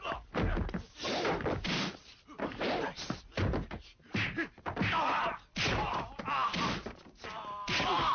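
A brawl: a rapid run of heavy thuds, whacks and slams of blows landing and bodies hitting furniture, with grunts and shouts between them.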